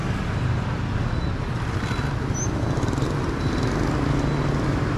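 Steady city street traffic, mostly motor scooters with some cars running past close by, a constant low engine hum under the tyre and road noise.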